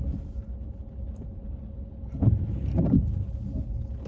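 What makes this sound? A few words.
truck engine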